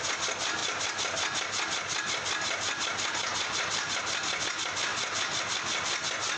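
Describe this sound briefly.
Electric-motor-driven chaff cutter running, its flywheel blades chopping green fodder in a rapid, even rhythm over a steady machine noise.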